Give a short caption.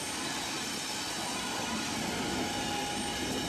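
Empty freight train of steel hopper cars rolling past on a curve.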